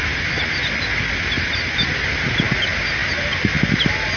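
Domestic chicks peeping now and then in short, faint, high chirps over a steady outdoor hiss. A few short low thumps come near the end.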